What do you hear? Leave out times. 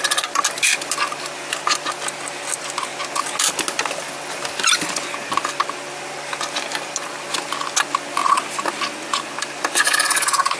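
Fabric scissors cutting through felt in quick crisp snips.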